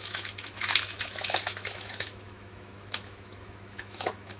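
Foil wrapper of a Pokémon booster pack crinkling as it is handled and opened, for about the first two seconds. Then it goes quieter, with a few light clicks of the cards being handled.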